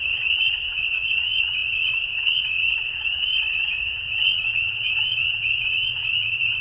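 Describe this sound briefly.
A dense spring chorus of many frogs calling at once: a steady mass of high, rapid, overlapping peeps.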